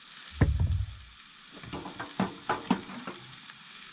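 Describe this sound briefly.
Mushrooms, onion, pepper and okra frying in olive oil in a pan on a camp stove.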